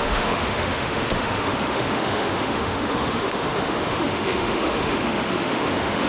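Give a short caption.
Mountain stream rushing over rocks, a steady, even sound of running water, with a couple of faint clicks.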